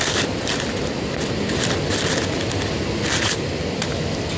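Paper fast-food bag crinkling and rustling in short, irregular bursts as a squirrel roots around inside it, over a steady low background rumble.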